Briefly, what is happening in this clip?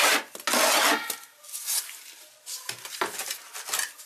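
Metal pieces clattering, clanking and scraping in irregular bursts, as when stove parts are handled and worked.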